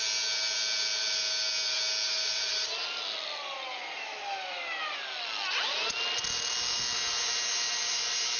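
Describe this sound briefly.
Cordless angle grinder grinding the carbide teeth of a stump grinder's cutter wheel: a steady motor whine with the harsh rasp of the wheel on carbide, easing off briefly a few times as it moves between teeth.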